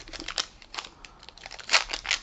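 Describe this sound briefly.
Foil wrapper of a Pokémon Sword & Shield booster pack crinkling as it is handled and torn open: a run of irregular crackles and rustles.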